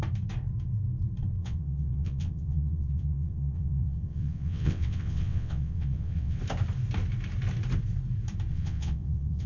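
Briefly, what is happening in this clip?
Steady low rumble, with scattered light clicks and short rustles of hands handling small items.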